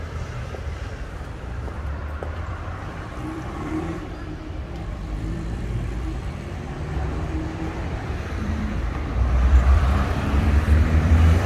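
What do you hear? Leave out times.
Street traffic: a steady rumble of engines and tyres.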